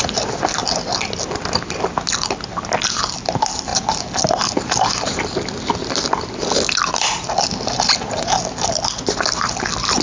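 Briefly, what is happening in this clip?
Cola-flavoured popping candy crackling in a mouth: a dense, continuous run of tiny sharp snaps, with crunching and chewing.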